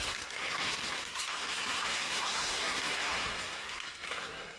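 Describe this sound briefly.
KEELAT mini cordless electric chainsaw running and cutting through cempedak branches.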